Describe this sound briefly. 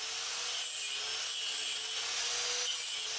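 Small cut-off wheel grinder cutting into a steel radius rod: a steady, loud high-pitched grinding with a motor tone that wavers slightly as the disc bites.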